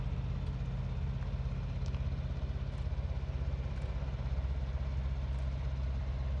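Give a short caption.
Heavy-haulage truck's diesel engine running steadily with a low hum.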